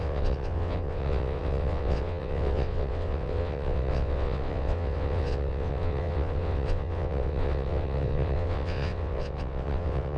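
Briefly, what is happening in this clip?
Wind buffeting a GoPro Hero 4's microphone and tyre and trail noise from a bicycle in motion: a loud, steady rumble with scattered small knocks and rattles from bumps.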